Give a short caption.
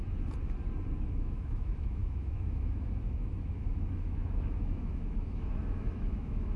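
Steady low rumble of wind buffeting the microphone.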